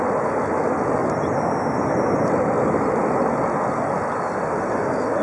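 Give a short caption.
Jet engines of a twin-engine airliner climbing away after takeoff: a steady rumbling roar that slowly fades.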